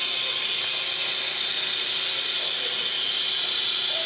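A loud, steady hiss from a corrugated cardboard single facer machine, with a faint steady hum beneath it.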